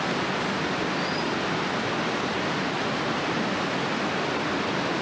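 Steady rushing of a nearby river: an even hiss that holds at one level without rising or falling.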